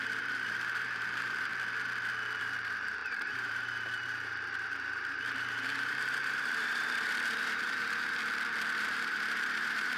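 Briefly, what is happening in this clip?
Motorcycle engine running under way, its pitch stepping up and down several times as speed and throttle change, under a steady high whine and rush of wind and road noise.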